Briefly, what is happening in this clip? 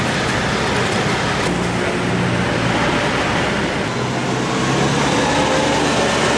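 Engine of a Caterpillar telehandler running steadily as it holds up a work platform, with a faint whine that slowly rises and falls, over continuous street traffic noise.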